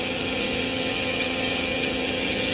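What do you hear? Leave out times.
Air compressor running steadily, with the hiss of compressed air through a gravity-feed paint spray gun spraying single-stage paint.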